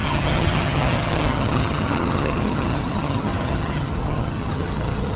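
Road traffic on a busy street: cars and a double-decker bus running past, a steady rumble and hiss, with a few faint high squeaks in the middle, like bus brakes.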